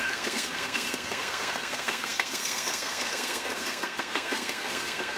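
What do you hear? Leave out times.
Freight cars of a long train rolling past at speed: a steady rumble with the clickety-clack of wheels over rail joints.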